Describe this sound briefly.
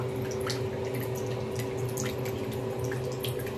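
A thin stream of water trickling from a bathroom faucet into the sink, with many small irregular ticks and drips as a cat laps at the stream.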